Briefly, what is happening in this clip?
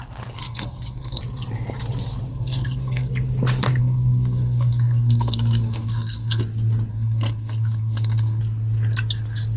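Close-miked chewing and biting of people eating.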